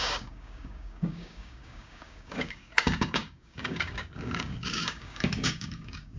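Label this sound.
drill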